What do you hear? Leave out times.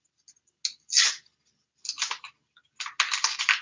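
Packaging of instant yeast rustling and crinkling as it is torn open, in a few short crackly bursts.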